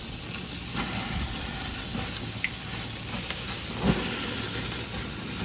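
Northern pike fillet sizzling on a hot grill, with garlic butter being brushed on and flames flaring under it: a steady hiss with a few faint crackles and one soft knock about three and a half seconds in.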